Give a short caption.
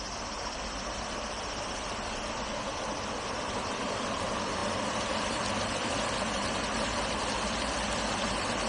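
Flowing water.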